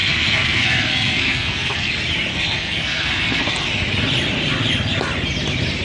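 Dense, continuous chatter of many birds. Sharp crack of a racket striking the shuttlecock about four and a half seconds in.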